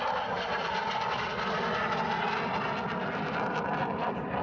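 Fixed-wing aircraft flying by with steady engine noise.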